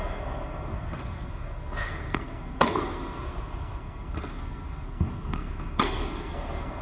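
Tennis ball impacts on an indoor court: two sharp, loud pops about three seconds apart, a few fainter taps between them, each ringing briefly in the hall.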